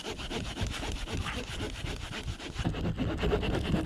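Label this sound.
hand saw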